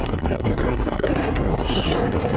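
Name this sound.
wind noise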